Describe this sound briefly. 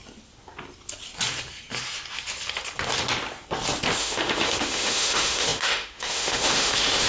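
Sheets of newspaper rustling and crinkling as they are unfolded and spread flat, in repeated bursts of crackling paper noise. The first part is quieter, with soft rustles and a few light taps.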